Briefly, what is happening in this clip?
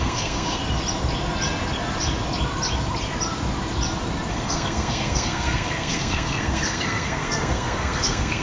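Wild birds calling in the trees.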